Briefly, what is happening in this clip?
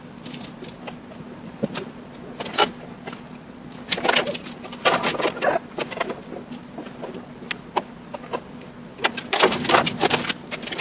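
Scattered metallic clinks, taps and short scrapes of soft copper tubing being bent and handled around a pipe mandrel clamped in a bench vise, over a faint steady hum.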